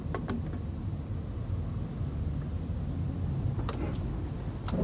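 Low, steady background rumble and hiss, with a few faint taps near the start and a small cluster of them near the end.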